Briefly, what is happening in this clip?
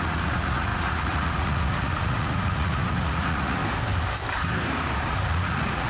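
Twin-turbocharged Ford modular V8 idling steadily on its first start-up.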